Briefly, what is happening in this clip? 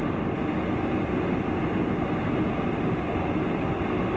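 Steady rumble inside the cabin of a Boeing 747 moving slowly on the ground, its four jet engines running at low thrust.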